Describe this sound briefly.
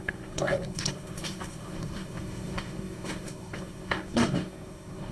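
Hand tapping a hole in a metal part with a T-handle tap wrench: scattered light metallic clicks and clinks of the wrench and tap.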